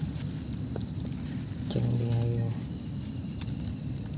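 Steady high-pitched drone of insects, with one short low hum about two seconds in.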